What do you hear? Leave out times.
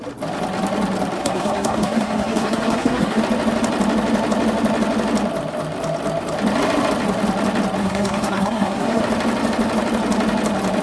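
Bernina sewing machine stitching free-motion thread painting through hooped water-soluble fleece, the needle running fast and steadily.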